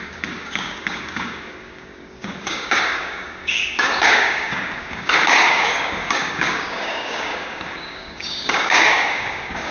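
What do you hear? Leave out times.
Squash rally: the ball smacking off rackets and the court walls at an uneven pace, echoing in the court, with short squeaks of shoes on the wooden floor.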